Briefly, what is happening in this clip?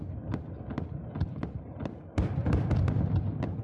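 Aerial firework shells bursting in a rapid, irregular series of sharp bangs over a crackling bed.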